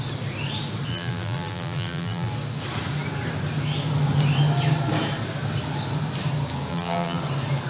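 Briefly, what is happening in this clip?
A steady high-pitched drone of insects, with faint scattered scratches of chalk on a blackboard as a line is written.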